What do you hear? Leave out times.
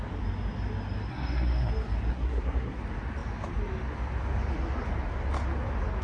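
Low rumbling outdoor background noise, with a few faint clicks.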